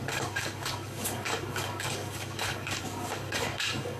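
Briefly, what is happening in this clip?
A tarot deck being shuffled by hand: a run of soft, irregular card clicks and slaps.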